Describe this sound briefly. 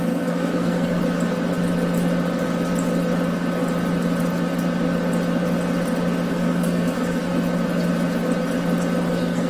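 Steady hum and water flow from a touch tank's circulating pump.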